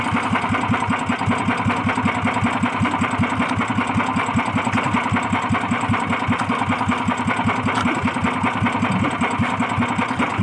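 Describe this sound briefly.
Small boat engine running steadily at idle with a fast, even pulse.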